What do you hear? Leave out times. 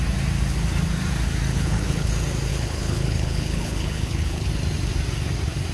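Steady low outdoor rumble with a faint even hiss above it, with no clear calls or knocks.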